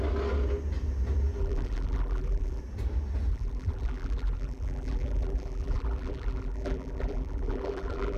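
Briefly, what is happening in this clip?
BLT Tina tram passing close by, its wheels rumbling on the rails with clicks and clatter over rail joints and track crossings.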